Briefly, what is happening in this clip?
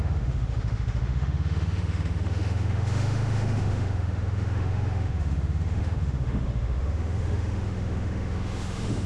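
Engine running continuously.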